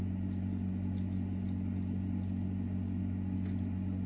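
A steady low hum with scattered light clicks and taps over it.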